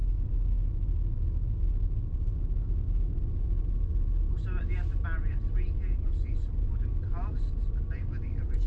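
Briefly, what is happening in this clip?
Steady low rumble of a road vehicle driving, heard from inside the vehicle, with indistinct voices talking now and then.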